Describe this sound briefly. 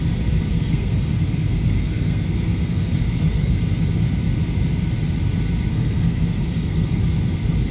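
Airliner cabin noise during descent to landing: a steady low rumble of the engines and rushing air.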